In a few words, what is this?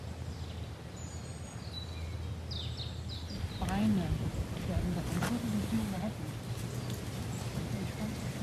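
footsteps, birds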